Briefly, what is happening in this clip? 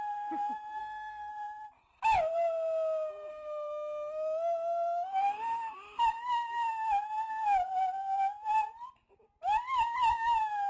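A dog howling.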